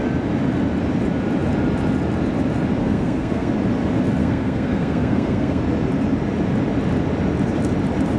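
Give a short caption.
Cabin noise of an Airbus A321-200 on final approach: a steady rumble of engines and airflow with a faint high whine.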